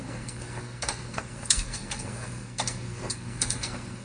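Light, irregular clicks and taps of someone walking in a leg cast, from footfalls and crutches, over a steady low hum.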